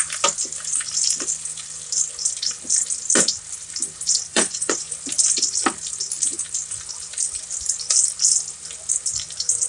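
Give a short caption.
Kitchen cooking sounds: a steady high hiss with many irregular sharp clicks and knocks, over a low steady hum.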